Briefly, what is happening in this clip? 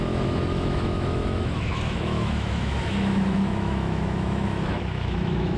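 Rental go-kart engine heard from the driver's seat at racing speed.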